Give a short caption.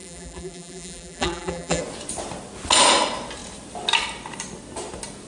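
Metal parts of a circular saw clicking and clinking as the armature is worked into the gear housing.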